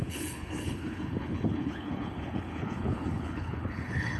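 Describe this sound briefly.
Freight train's tank cars and autorack cars rolling past close by: a steady rumble of steel wheels on the rails.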